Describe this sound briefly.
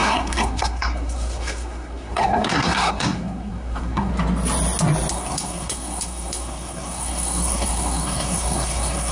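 Wooden spatula stirring and tapping in a nonstick pan, making sharp clicks and scrapes.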